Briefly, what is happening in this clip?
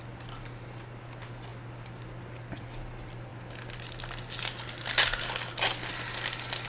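Trading cards being handled, with scattered light clicks as cards are flicked through.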